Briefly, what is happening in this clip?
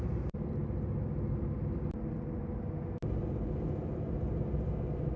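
Steady low road and engine drone inside a hatchback's cabin while it cruises at highway speed, broken by a few very brief dropouts where clips are joined.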